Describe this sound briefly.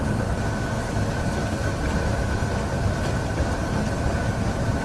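Solar-powered boat under way.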